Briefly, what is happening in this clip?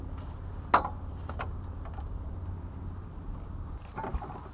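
A catfish being netted into a small fishing boat: sharp knocks as the long-handled landing net bumps the boat, over a steady low hum.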